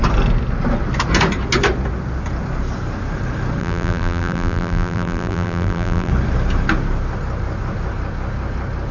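Tata truck's diesel engine idling steadily inside the cab, with a few sharp clicks in the first two seconds and one more about seven seconds in.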